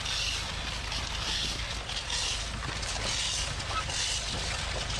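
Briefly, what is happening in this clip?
1953 Ferguson TEF20's 2.1-litre four-cylinder diesel engine running steadily under load while pulling a mounted plough.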